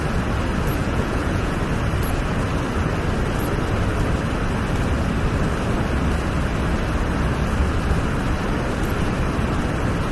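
Steady hiss of background room noise, with faint soft bumps about every second and a half.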